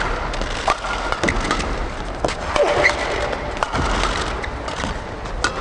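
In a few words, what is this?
badminton racket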